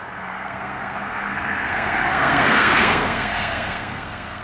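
A car driving past on the road, its noise rising to a peak about three seconds in and then fading as it moves away.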